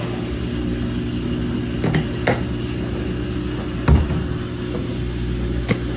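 A glass bottle of olive oil handled over a plate on a granite counter while oil is drizzled onto hummus: a few light clicks and knocks, and one louder low thump about four seconds in. A steady low hum runs underneath.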